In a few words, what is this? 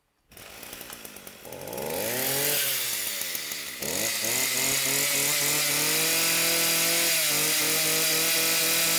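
brush cutter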